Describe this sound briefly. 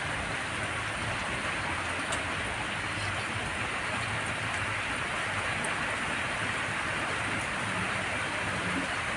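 Steady rain falling on trees and leafy plants, an even patter and hiss of a light storm shower with no let-up.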